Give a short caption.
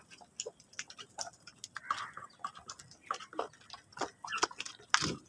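A flock of house crows feeding from a plastic tub and off concrete: many small pecks and taps with soft scattered calls, and a few louder brief rustles of wings.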